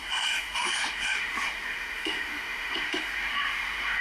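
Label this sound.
metal bowl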